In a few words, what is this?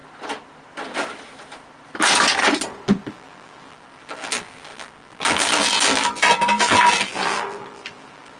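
knocks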